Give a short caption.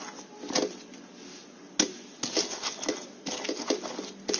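Stone pestle (ulekan) pounding and grinding a spice paste of shallots, garlic, chilies and turmeric in a stone mortar (cobek).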